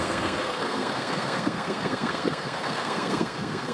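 Diesel engine of a Scania truck idling steadily close by.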